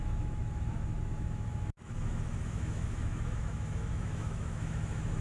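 Steady low rumble and rush aboard the moving ship KM Glorry Merry: engine noise mixed with wind and the churning wake water. The sound cuts out for an instant about one and a half seconds in.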